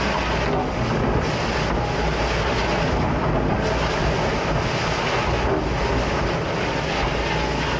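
Pre-rinse spray hose blasting water onto stainless steel hotel pans, a loud hiss and splatter that drops off briefly several times as the spray is moved, over a steady low machine roar.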